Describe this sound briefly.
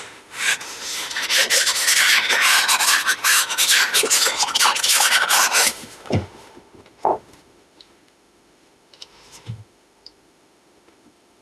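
Sheets of patterned scrapbook paper and cardstock being handled, slid and rubbed flat by hand on a cutting mat: two long stretches of paper rustling and rubbing.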